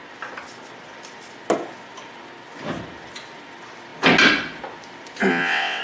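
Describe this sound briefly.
Scattered clicks and knocks of metal parts being handled as an aftermarket tubular upper control arm is worked into its mounts on a pickup's front suspension.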